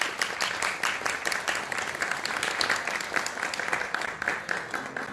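Audience applauding with many hands clapping at once, the clapping thinning out and dying away near the end.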